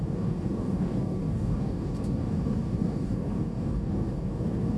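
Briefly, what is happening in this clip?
Steady low rumble inside the cabin of an Airbus A320-214 on approach: its CFM56 engines and the airflow, with faint steady whining tones over the drone.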